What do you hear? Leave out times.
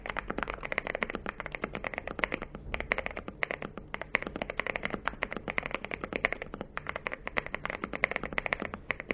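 Fast, continuous typing on a Zoom 75 mechanical keyboard with WS Morandi linear switches and PBT keycaps.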